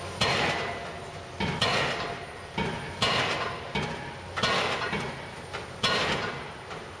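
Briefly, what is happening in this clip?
City street traffic at a tram junction, a steady rumble.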